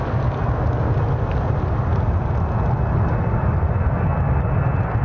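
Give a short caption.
Boeing 767-300 airliner's twin turbofan engines at takeoff thrust.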